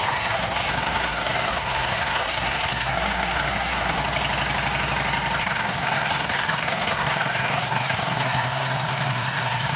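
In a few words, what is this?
motorcycle engine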